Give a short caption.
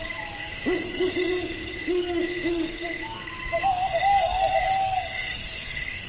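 Night chorus: insects chirping in steady rapid pulses, with repeated low hooting calls and longer wavering held notes from night animals over them.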